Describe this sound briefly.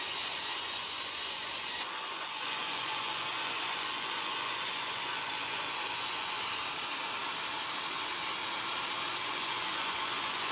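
Band sawmill blade ripping lengthwise through a log, a steady, high, noisy sawing sound.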